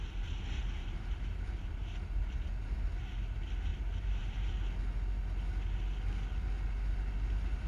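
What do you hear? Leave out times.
Car driving along a street: a steady low engine and road rumble.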